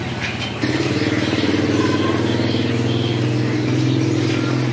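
An engine running steadily at an even pitch, setting in about a second in with a constant low hum.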